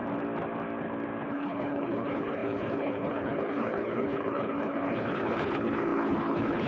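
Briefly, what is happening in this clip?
Motorboat engine running steadily at speed, a constant droning tone.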